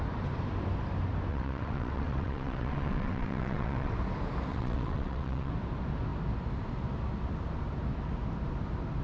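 City street traffic noise: a steady low rumble of cars and engines, with one short sharp click about three-quarters of the way through.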